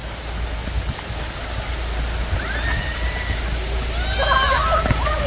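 Steady hiss of heavy rain pouring down, growing slightly louder, with faint distant shouts of voices around the middle and near the end.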